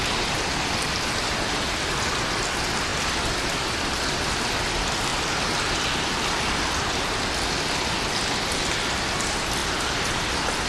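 Steady, even rush of running water, the flow in the channel beside the long tunnel stairway, echoing faintly in the concrete tunnel.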